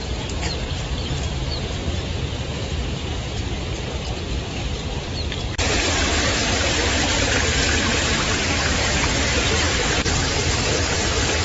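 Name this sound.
running water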